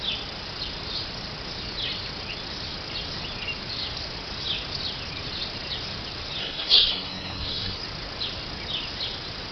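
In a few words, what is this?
bird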